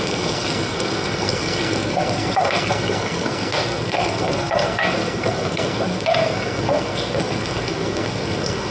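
Ful medames (fava beans) with sautéed onion and tomato sizzling in a stainless steel pot on a gas burner as it is stirred. A utensil knocks against the pot several times, irregularly, from about two to seven seconds in.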